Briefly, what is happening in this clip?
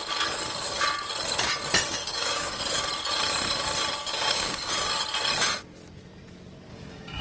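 Metal hand-tool work on a steel beam: scattered sharp clicks and knocks.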